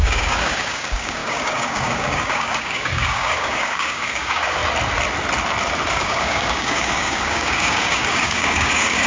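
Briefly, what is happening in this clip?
Bachmann Yuletide Special model train running on its track.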